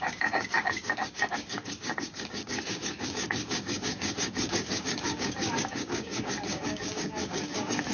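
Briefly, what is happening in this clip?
Shil-nora grinding stone being rubbed back and forth over a pitted stone slab, crushing ginger and cumin seeds into paste.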